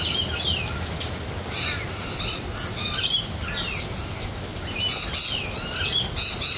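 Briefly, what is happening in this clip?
A flock of parrots screeching and chattering in harsh bursts.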